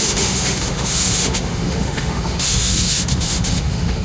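Mercury outboard motor running steadily at trolling speed on a small aluminium boat. Gusts of wind on the microphone come and go several times over it.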